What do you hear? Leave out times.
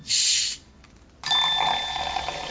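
Sparkling water being poured into a glass.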